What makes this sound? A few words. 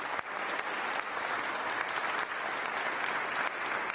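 applause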